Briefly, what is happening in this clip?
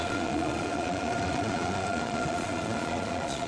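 ICE 3M high-speed electric train pulling out past the platform: the rolling noise of its cars with a steady whine at several fixed pitches from its electric drive, and occasional faint clicks from the wheels.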